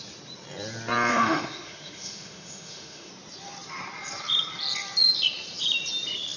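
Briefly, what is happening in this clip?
Birds chirping and singing in short repeated phrases.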